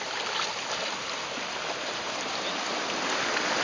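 Shallow seawater sloshing and lapping around a person wading through it, a steady wash of water noise.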